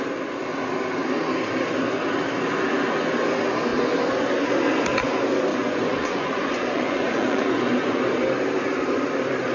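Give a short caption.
A cleaning machine's motor running steadily, an even drone with no change in speed.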